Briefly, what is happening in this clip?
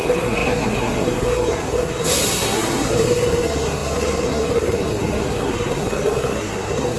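Train noise in an underground station.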